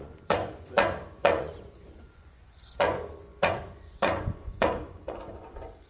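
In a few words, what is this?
hammer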